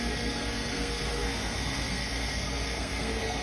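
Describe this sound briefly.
Motor-driven grinding wheel running steadily, with a steel knife blade ground against its rim at times; wavering tones come and go over the steady running noise.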